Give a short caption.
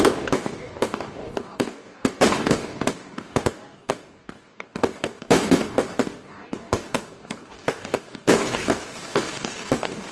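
Fireworks going off.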